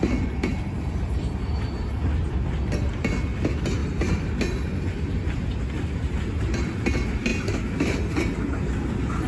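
Freight cars of a CSX train rolling past: a steady rumble of wheels on rail, with clicking over rail joints and short high-pitched squeaks from the wheels now and then.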